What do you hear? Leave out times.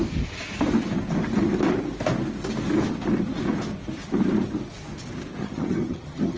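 Speech in a room, with a few sharp knocks.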